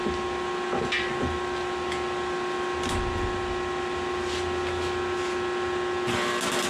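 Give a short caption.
MIG welder crackling as it lays weld on the edges of a stacked stainless and high-carbon steel billet.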